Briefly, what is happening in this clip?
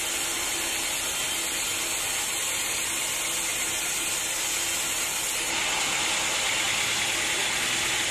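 Band sawmill blade cutting lengthwise through an old teak log: a steady, loud hiss of the blade in the wood over the running saw machinery, shifting slightly in tone a couple of times.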